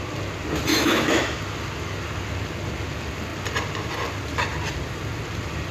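Metal spoon against a coated wok holding simmering cream sauce: a short scrape about half a second in, then a few light clinks, over a steady low hum.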